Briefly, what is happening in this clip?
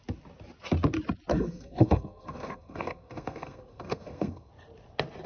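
A series of sharp clicks, knocks and scrapes from handling the brake and clutch fluid reservoir cap and a brake fluid bottle while opening them to top up the fluid.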